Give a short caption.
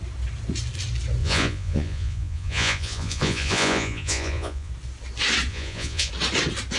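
Sport motorcycle pushed forward and braked hard over and over, the front fork compressing to work the just-cleaned fork seals: about half a dozen knocks and clunks.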